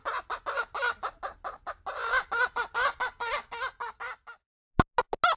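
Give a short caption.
Chicken clucking.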